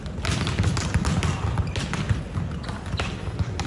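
Volleyballs being struck by hands and arms and bouncing, in many sharp, irregular slaps from several pairs of players passing at once, over a steady low crowd rumble.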